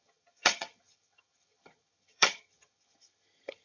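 A few sharp metal clicks and knocks, spaced about a second apart, as an aluminium crankcase side cover is worked by hand onto a small engine's crankshaft. The cover is a tight fit because its bearing is just barely not quite the right size.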